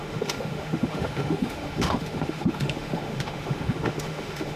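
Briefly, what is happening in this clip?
Bubbling mud pot: thick grey mud plopping and popping irregularly as gas bursts through it.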